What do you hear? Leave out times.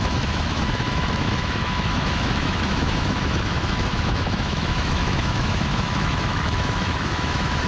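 U.S. Coast Guard rescue helicopter's rotors and engines running loud and steady, heard through the open cabin door during a hoist, with a thin steady high whine running through the noise.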